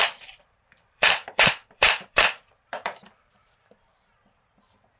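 Nails being driven into the wood of a small table base: one sharp crack, then four more in quick succession about a second later, each under half a second apart, followed by two faint knocks.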